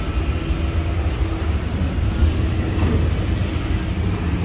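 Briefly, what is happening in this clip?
Steady low mechanical rumble and hiss from running ventilation plant, with a faint steady hum.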